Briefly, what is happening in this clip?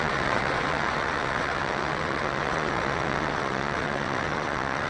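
Steady rushing airflow over a glider's onboard camera in flight, with a faint low hum underneath.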